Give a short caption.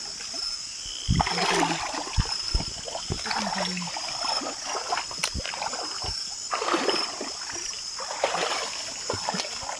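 Shallow stream water trickling, with irregular splashes and knocks from movement in the water.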